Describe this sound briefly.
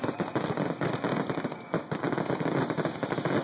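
Dense fireworks barrage.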